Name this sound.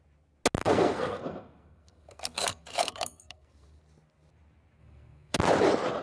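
rifle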